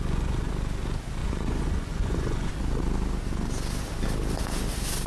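Cotton socks rustling and brushing against skin as a sock is pulled onto a foot in the second half, with a sharp click near the end. A low steady rumble sits underneath throughout.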